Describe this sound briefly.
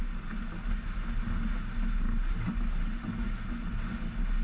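Steady rush of water along the hulls of a Stiletto 27 catamaran sailing at about 7 to 8 knots, mixed with a low rumble of wind on the microphone.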